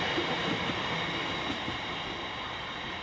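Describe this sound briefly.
Long train of Drax biomass hopper wagons rolling past: continuous wheel and rail noise with a steady high whine.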